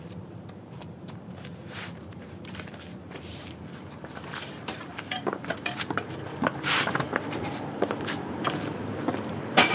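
Footsteps in five-inch stiletto-heel mule slides: irregular heel clicks and short scuffs, growing more frequent and louder through the second half, with the sharpest clicks near the end.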